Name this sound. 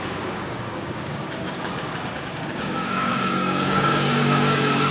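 vehicle engine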